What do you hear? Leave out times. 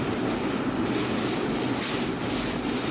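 Steady low rumbling room noise.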